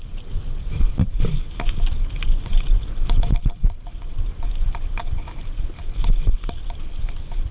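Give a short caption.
Mountain bike riding down a dirt singletrack: a steady low wind rumble on the microphone, with rattles and several sharp knocks from the bike jolting over bumps and roots.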